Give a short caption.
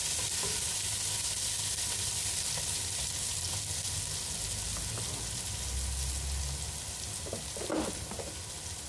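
Chopped onion, crushed garlic and ginger sizzling steadily in hot oil in a metal pot.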